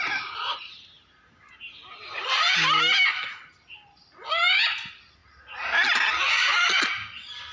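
Blue-and-yellow macaws squawking loudly: a fainter call at the start, then three loud calls, the last and longest about six seconds in.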